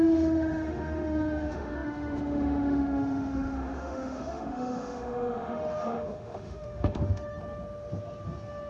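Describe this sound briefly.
Seibu 2000 series electric train (set 2085F) running, its motor and gear whine falling slowly in pitch as the train slows, over a steady rumble of wheels on rail.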